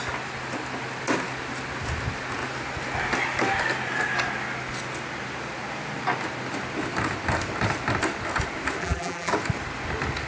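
Hand screwdriver driving screws into the mounting flange of a horn in a speaker cabinet: small irregular clicks and scrapes of the metal tip on the screw heads, with one sharp click about a second in and a busier run of clicks in the second half. A faint steady low hum underneath.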